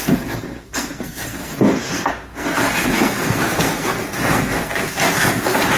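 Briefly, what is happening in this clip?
Large cardboard shipping box being opened: a string of sharp knocks and scrapes as the flaps are pulled open.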